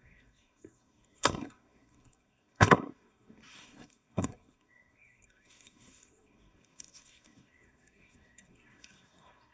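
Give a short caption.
Big kitchen knife chopping through raw meat onto a wooden chopping board.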